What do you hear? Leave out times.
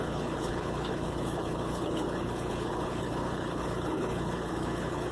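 Small steel pieces clinking as they are handled and set down on a steel welding table.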